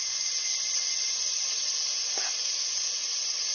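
Wet, freshly washed rice and moong dal sizzling steadily as they hit hot ghee in a pressure cooker, with a single light knock about two seconds in.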